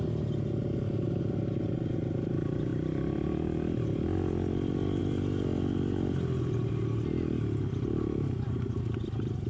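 Small dirt bike engine running while the bike is ridden over a gravel trail, its pitch shifting a little with the throttle.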